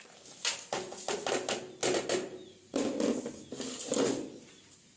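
Sweepings tipped from a plastic dustpan into a bin, with a straw broom worked over the pan: a series of rattles, scrapes and knocks lasting about four seconds.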